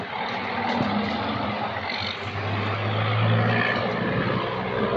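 Low, steady engine hum of a motor vehicle, growing louder through the middle and again near the end.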